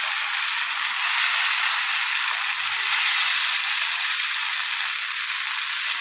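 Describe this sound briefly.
Masala-coated sardines shallow-frying in hot oil on an iron tava: a steady sizzling hiss as more fish are laid into the pan.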